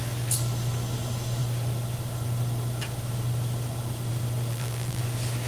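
Room tone dominated by a steady low hum, with a couple of faint clicks, one about half a second in and one about two and a half seconds in.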